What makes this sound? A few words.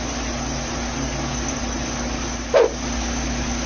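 room tone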